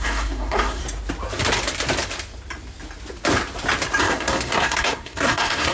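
Plastic bags full of empty drink bottles and cans rustling as they are crammed into a full wheelie bin, in irregular bursts that grow louder about halfway through.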